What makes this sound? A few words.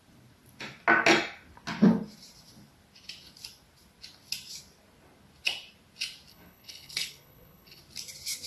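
carving knife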